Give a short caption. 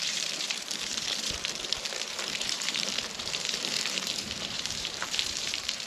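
Steady hiss of borehole water spraying from a hose onto the soil of a foundation pit, soaking the ground before concrete is poured.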